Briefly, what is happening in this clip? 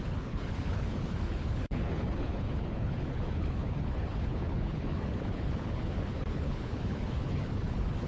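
Rushing white water of a mountain river and waterfall pouring over rocks.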